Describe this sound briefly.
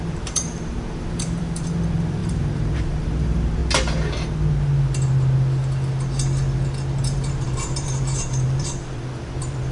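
Metal clinks and taps of tools and parts being handled on a cylinder head in a valve seat machine, scattered irregularly over a steady machine hum.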